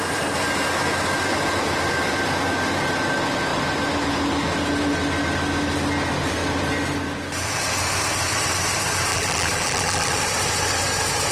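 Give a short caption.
Norfolk Southern diesel freight locomotives passing close by, with a steady heavy rumble of engines and wheels on the rails.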